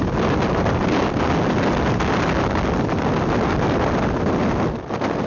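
Tornado winds blasting a moving vehicle, heard as loud, steady wind noise rushing over the microphone. It dips briefly about five seconds in.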